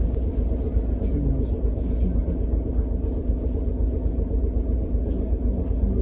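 Steady low rumble inside a standing Sapporo streetcar, with road traffic passing alongside.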